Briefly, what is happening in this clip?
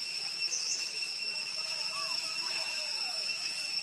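Insects droning steadily at a high pitch, with two brief clicks.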